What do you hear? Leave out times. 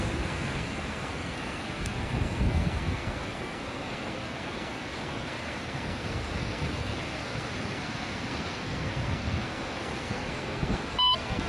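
Gondola cars of a freight rail train rolling past on jointed track: a steady rumble and rattle of steel wheels on rail.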